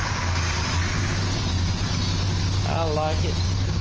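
Engine of a 1969 Chevrolet pickup idling steadily, a low even hum.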